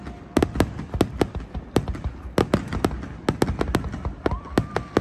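Aerial fireworks shells bursting in quick, irregular bangs and crackles, several a second, with a faint whistle coming in near the end.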